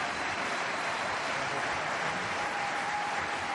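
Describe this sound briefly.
Large indoor audience applauding steadily, a dense continuous clapping.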